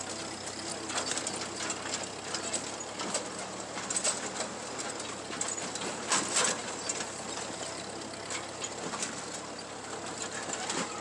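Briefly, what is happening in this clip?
Ford 8N tractor's four-cylinder engine running steadily while driving, with scattered clanks and rattles.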